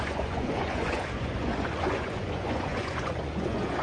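Shallow floodwater in a waterlogged street, sloshing and lapping steadily.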